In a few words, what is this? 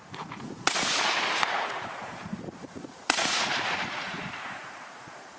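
rifle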